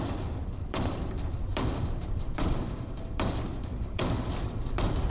Dorset AONB, Dorchester, Dorset, UK - fence
Contact mics on a wire fence.
29 June 2015, 11:30